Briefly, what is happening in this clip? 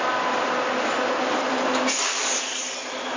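CSX diesel-electric locomotives passing close by, their engines running with a steady drone.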